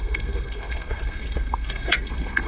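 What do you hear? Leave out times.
Shallow river water moving and lapping around a wading angler, over a steady low rumble.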